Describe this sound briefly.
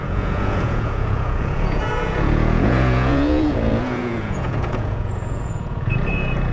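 KTM RC 390's single-cylinder engine pulling the bike away and accelerating.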